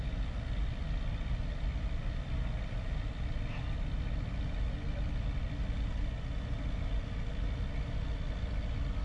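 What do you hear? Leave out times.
Shay geared steam locomotive standing with steam up, giving off a steady low rumble and hiss.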